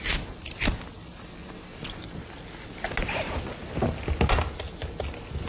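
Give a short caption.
Scattered small clicks and knocks with light rustling: handling and fidgeting noise. There are a few isolated clicks.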